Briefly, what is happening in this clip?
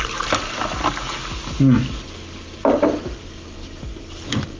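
Close-up mukbang eating sounds: bread dipped in melted cheese fondue and bitten, with wet chewing and mouth clicks.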